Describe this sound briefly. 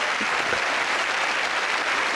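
A large theatre audience applauding steadily after a comedian's punchline.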